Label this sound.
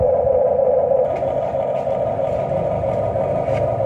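RC motor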